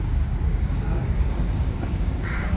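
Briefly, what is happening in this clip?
A bird calling outdoors, two short harsh calls.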